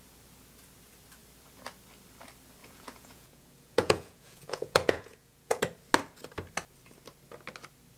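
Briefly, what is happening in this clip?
Metal tongs clicking and chunks of chilled watermelon knocking into a clear plastic blender cup: a run of sharp clicks and knocks in small clusters.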